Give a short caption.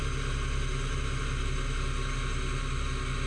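Milling machine running while an end mill cuts a metal block for an anchor windlass bearing carrier. A steady motor hum and hiss carry through.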